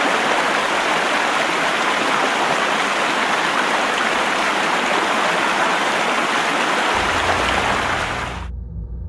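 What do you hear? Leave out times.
Heavy rain hissing, swelling and fading.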